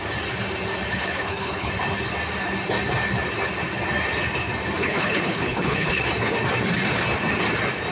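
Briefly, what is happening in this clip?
Passenger train running through a station, heard from inside a coach: a steady rumble with wheels clicking over rail joints and points.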